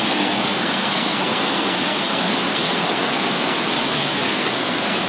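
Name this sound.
noise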